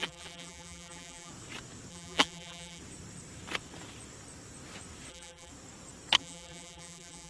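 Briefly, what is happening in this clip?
Hand shears snipping through weed stems.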